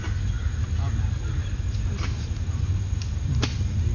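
A steady high-pitched insect drone, with a low rumble underneath and a few faint clicks, the sharpest about three and a half seconds in.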